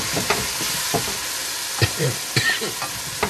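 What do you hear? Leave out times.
Masala sizzling in hot oil in a large aluminium pot, with a wooden spoon scraping paste from a metal bowl and stirring, knocking against the bowl and pot several times.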